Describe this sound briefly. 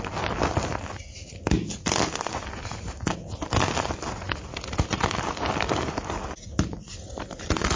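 Blocks of gym chalk being squeezed and crumbled in the hands, giving dense crunching and crackling with many sharp little snaps as pieces break and powder sifts down.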